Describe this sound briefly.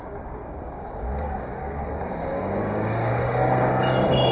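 A small white van's engine comes up from behind and overtakes close by, growing steadily louder and rising in pitch as it accelerates past, ending in a loud rush of engine and tyre noise.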